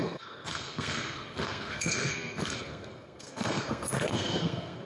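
A basketball bouncing on a hardwood gym floor during one-on-one play, irregular thuds that echo in the hall. Short high squeaks, typical of sneakers on the court, come about two seconds in and again near the end.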